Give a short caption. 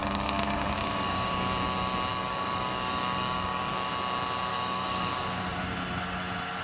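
Small two-stroke moped engine running steadily at speed, a continuous buzzing drone whose tone shifts slightly a couple of times.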